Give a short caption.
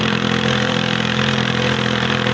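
Modified garden tractor engine running hard under load as it pulls a weight-transfer sled. It grows steadily louder as the tractor comes closer, and the pitch holds fairly steady.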